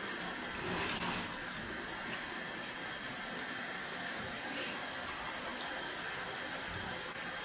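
Curry puffs deep-frying in hot oil in a small pot with a wire basket: a steady bubbling sizzle, with a few light clicks scattered through it.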